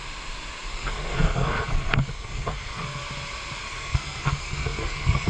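Steady rush of water at a waterfall pool, with wind rumbling on the microphone and a few small knocks and splashes of water close by.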